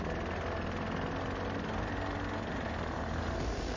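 Supermoto motorcycle engines running under way, a steady loud engine rumble with road and wind noise.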